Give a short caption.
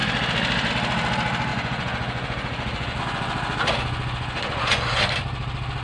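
Woodland Mills HM130max portable band sawmill running steadily at high revs as the band saw cuts through a pine log.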